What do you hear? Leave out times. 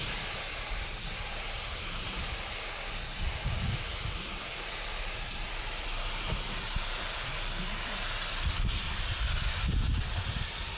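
Compressed-air paint spray gun hissing steadily while spraying a final topcoat onto a truck cab panel, with a few brief low rumbles.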